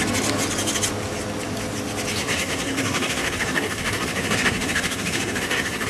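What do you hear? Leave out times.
Superfine steel wool scrubbing back and forth over a painted rifle stock, scratching off loose paint, with a few brief pauses between strokes.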